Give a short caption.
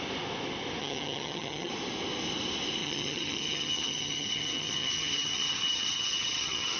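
English Electric Lightning F6's twin Rolls-Royce Avon turbojets running as the jet taxis, a steady roar with a high engine whine.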